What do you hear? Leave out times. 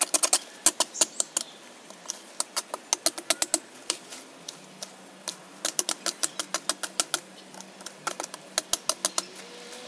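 Long-handled loppers snipping through overgrown brush and vines, with sharp clicks and snaps of cut branches.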